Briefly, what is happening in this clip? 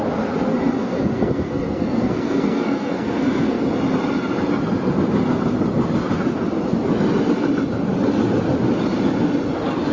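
Freight train passing at speed.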